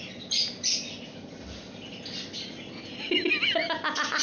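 Alexandrine parakeet calling: a couple of short squawks in the first second, then, about three seconds in, a loud fast run of harsh chattering calls, about seven a second.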